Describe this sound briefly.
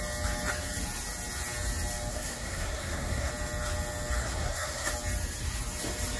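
Corded electric hair clippers running with a steady buzz as they trim a beard along the jaw and neck.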